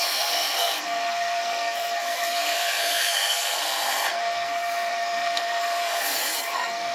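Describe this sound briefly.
Wood lathe running with a steady whine while a hand-held turning tool cuts into the spinning wooden blank, giving a continuous hissing scrape.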